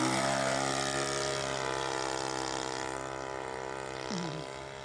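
Saito 82 four-stroke glow engine of a Hangar 9 Pawnee RC model plane, swinging a 14x6 propeller, running in flight. Its pitch drops as the plane passes close by at the start, then holds steady as it climbs away, slowly fading.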